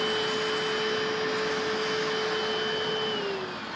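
BISSELL SPOTbot spot cleaner's vacuum motor running with a steady whine and rushing air, then switched off a little over three seconds in, its pitch falling as it winds down.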